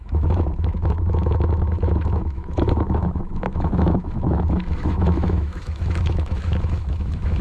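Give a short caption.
Heavy wind buffeting a small action camera's microphone while it moves, a loud, steady low rumble, with frequent small clicks and rattles throughout.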